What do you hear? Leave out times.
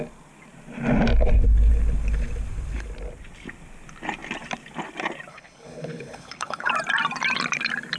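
Underwater water noise from a freediver moving, heard through a camera housing.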